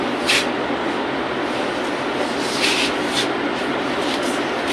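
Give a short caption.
Cotton saree cloth rustling in several short swishes as it is handled and draped, over a steady background hiss.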